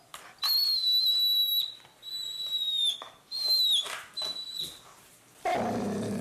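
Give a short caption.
Golden retriever whining with a slipper in its mouth, its way of waking its owner in the morning.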